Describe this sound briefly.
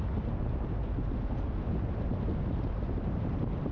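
Steady low wind rumble on the microphone of a camera riding in a moving car, mixed with road noise.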